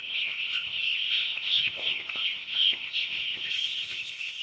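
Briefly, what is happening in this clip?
Hundreds of five-day-old broiler chicks peeping at once, a dense, unbroken chorus of high, short cheeps.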